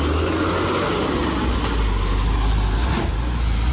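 Truck engines running with a steady deep rumble as box trucks drive along a muddy road, over a constant hiss of heavy rain. A thin high whine rises and falls, and there is one sharp click about three seconds in.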